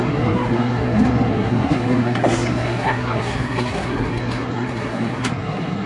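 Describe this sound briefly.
A steady low mechanical hum, like a vehicle idling, under the crinkle and rustle of plastic grocery bags and food wrappers with scattered small clicks as groceries are repacked.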